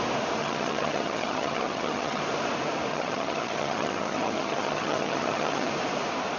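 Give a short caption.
Steady, even rush of water streaming along the hull of a ship under way.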